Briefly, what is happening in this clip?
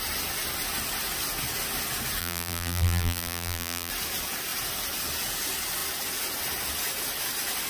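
Heavy rain pouring down steadily onto trees and foliage, a dense hiss of a downpour.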